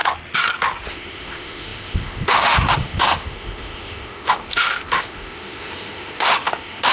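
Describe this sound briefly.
Smith & Wesson M&P15 AR-15 rifle being handled: a long, irregular string of sharp metallic clicks and clacks from its controls and action, some coming in quick pairs or clusters.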